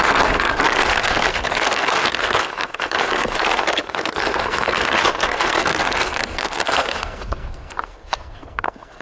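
Plastic MRE flameless ration heater bag crinkling and crackling steadily as the ration pouch and heater element are worked into it. About seven and a half seconds in it eases off to a few scattered rustles.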